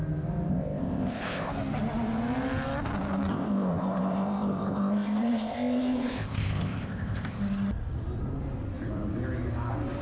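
Two cars roll racing side by side at full throttle, their engines climbing in pitch and dropping back at each gear change.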